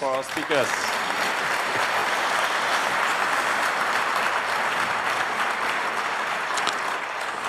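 Audience applause, faint and steady, fading away near the end.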